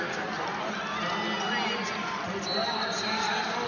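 Crowd hubbub in a large arena: many overlapping voices and distant shouts from spectators, steady throughout.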